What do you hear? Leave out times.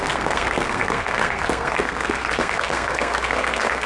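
Audience applauding, a steady, unbroken mass of clapping.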